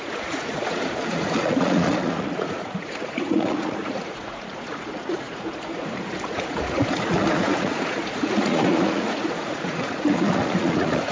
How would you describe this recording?
Very calm sea waves breaking into a crack in the rocks and disappearing. This place was covered in a sloppy black seaweed which I think dampened the impact of the waves on the rocks. (Zoom H4n internal mics)